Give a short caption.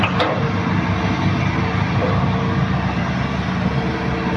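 Hitachi hydraulic excavators' diesel engines running steadily under working load as they dig and load soil, with a few sharp knocks from the machinery or bucket.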